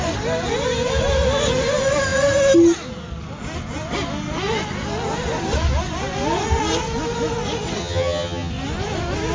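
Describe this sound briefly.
Radio-controlled racing buggies' motors whining and changing pitch as the cars race round the dirt track, swelling as cars pass close.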